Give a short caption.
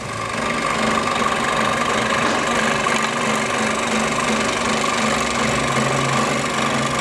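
Electric scroll saw running and cutting thin wood, a steady mechanical whine from the reciprocating blade.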